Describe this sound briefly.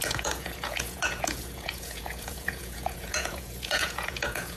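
A metal spoon stirring thick pancake batter in a glass Pyrex mixing bowl.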